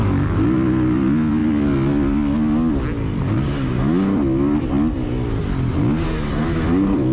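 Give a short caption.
Several motocross dirt bike engines revving up and down as they run around a track, their pitch rising and falling with the throttle and overlapping one another.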